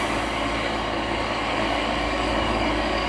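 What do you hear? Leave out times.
Street snow-removal blower running steadily, a dense mechanical rumble with high held whines, growing slowly louder as it approaches.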